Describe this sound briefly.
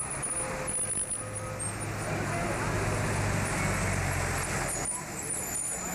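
Busy city street traffic: a steady low rumble of vehicle engines idling and passing, mixed with the voices of passers-by.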